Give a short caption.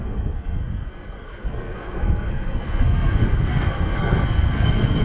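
An easyJet Airbus A320-family jetliner's engines as it passes low overhead on landing approach.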